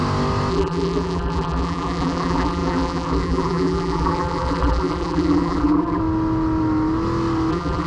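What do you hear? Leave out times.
Semi-late model dirt race car's V8 engine running at racing speed.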